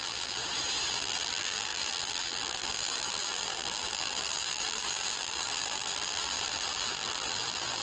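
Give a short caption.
Abrasive blasting: a steady, loud hiss of grit and compressed air from a blast nozzle working over steel plate.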